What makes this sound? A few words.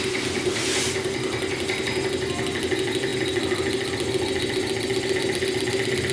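Stirling engine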